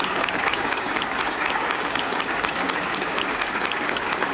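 A large crowd applauding steadily, with individual sharp claps standing out over a dense wash of clapping.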